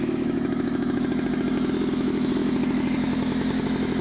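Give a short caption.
Honda NSR50's 49 cc two-stroke single-cylinder engine idling steadily, with an even, rapid pulsing that holds at the same speed.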